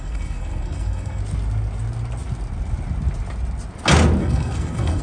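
A motor vehicle's low, steady running rumble, with a sudden loud burst of noise about four seconds in.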